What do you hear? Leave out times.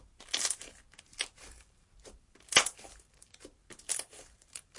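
Hands squeezing and kneading thick slime with eyeshadow mixed in, giving a dense run of sharp crackles and pops.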